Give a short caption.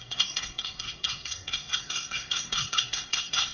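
Small steel hardware clinking and rattling in the hands: a hook being fitted onto a quick link.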